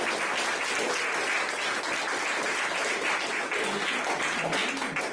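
Audience applauding steadily, a dense patter of many hands clapping that dies away at the end.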